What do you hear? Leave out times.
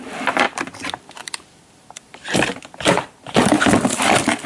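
Adhesive tape being torn and peeled, with cardboard and packaging handled: irregular bursts of ripping and crinkling separated by short pauses.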